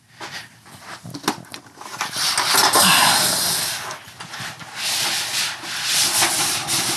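Roll-up banner stand being handled and its vinyl banner pulled up out of the base cassette: a few knocks, then a long, even rubbing, sliding hiss starting about two and a half seconds in.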